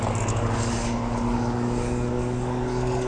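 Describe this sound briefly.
Freeway traffic passing close by: a steady rush of tyre and road noise.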